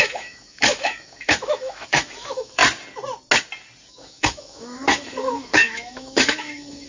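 A hand hoe chopping into a hard-packed dirt floor in a steady rhythm, about one and a half sharp strikes a second, loosening and spreading the soil.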